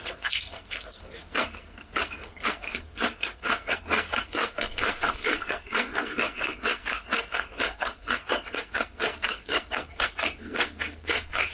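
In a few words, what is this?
chewing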